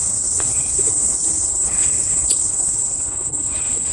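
Steady high-pitched chorus of insects in woodland, an unbroken drone, with a single sharp click about two and a half seconds in.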